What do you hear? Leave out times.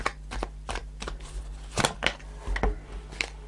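A deck of tarot cards being shuffled in the hands.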